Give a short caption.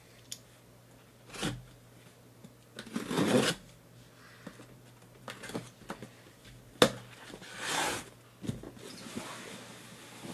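A cardboard shipping case being handled, opened and unpacked by hand: scattered knocks and scrapes of cardboard.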